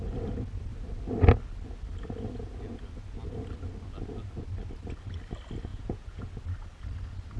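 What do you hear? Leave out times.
Kayak paddling: paddle strokes and water dripping, with small scattered clicks and taps, over a steady low rumble.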